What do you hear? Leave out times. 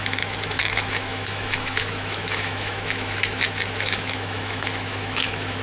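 Scattered small clicks and rustles of electrical wires being pushed into a black braided textile cable sleeve by hand, over a steady low hum.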